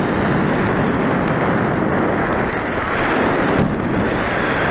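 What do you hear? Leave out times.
Strong wind rushing over the onboard camera's microphone on a Passer-X RC electric glider in flight.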